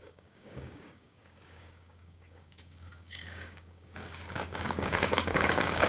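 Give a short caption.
Crisp packet crinkling and rustling in several separate bursts.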